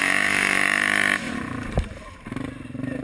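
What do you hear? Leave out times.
A modded Yamaha Grizzly 700 ATV's single-cylinder engine running as it drives through mud and water.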